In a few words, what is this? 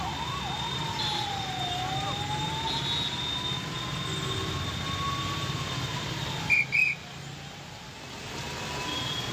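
siren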